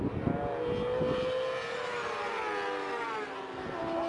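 Several racing motorcycle engines at racing speed, heard at a distance, their pitch rising and falling as the riders change gear and the bikes draw closer.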